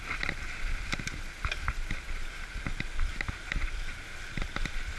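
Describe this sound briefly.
Mountain bike rolling along a dirt trail.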